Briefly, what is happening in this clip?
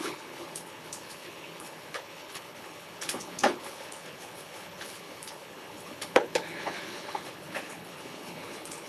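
Metal hand tools and engine parts clinking and knocking at irregular intervals during belt work.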